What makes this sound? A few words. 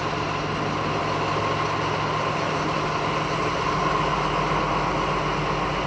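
diesel locomotive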